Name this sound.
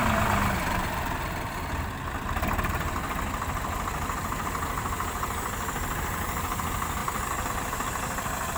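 tractor engine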